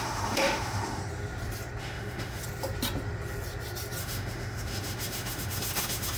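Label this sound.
lathe sanding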